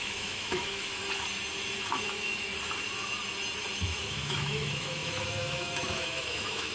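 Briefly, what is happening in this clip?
A hand mixing marinated raw mutton in a stainless steel bowl: soft wet squishing with a few sharp knocks and clicks against the bowl, over a steady background hiss.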